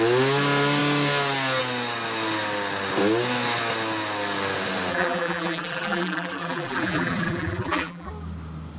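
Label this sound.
motorcycle engine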